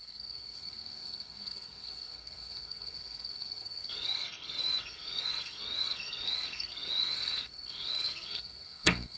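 A thin, steady high-pitched whine, joined about three and a half seconds in by a run of repeated chirps, roughly one and a half a second. A sharp click near the end, then a sudden loud burst of noise.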